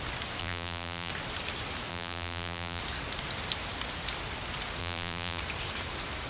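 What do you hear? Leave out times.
Steady rain falling, an even hiss broken by frequent sharp clicks of single drops hitting nearby.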